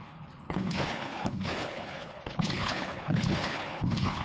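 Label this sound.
rifle gunfire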